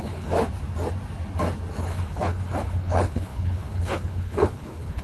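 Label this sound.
pencil on paper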